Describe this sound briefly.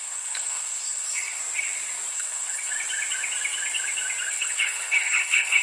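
Steady high-pitched drone of insects, crickets or cicadas, in tropical vegetation.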